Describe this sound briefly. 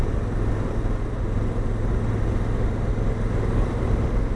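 Honda Africa Twin CRF1000L's parallel-twin engine running steadily at cruising speed, mixed with wind and road rumble on a helmet-mounted microphone. It is an even, unchanging drone with no revving or gear changes.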